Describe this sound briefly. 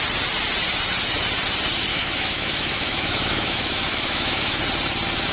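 Engine-driven table saw, a large circular blade ripping coconut palm wood lengthwise, with a sharp blade cutting easily.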